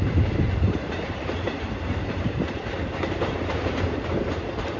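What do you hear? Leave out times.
Empty spine flatcars of a freight train rolling past, steel wheels running over the rails in a continuous clattering rumble.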